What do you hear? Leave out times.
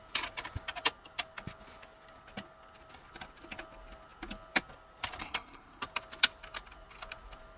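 Scattered small clicks, taps and rattles of hands fitting a plastic 2.5-inch drive holder and cables into a metal rackmount server case.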